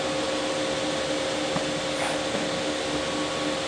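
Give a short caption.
Okuma Cadet L-1420 CNC turning center running through a cycle, its 3-jaw power chuck spinning: a steady machine hum with several held tones.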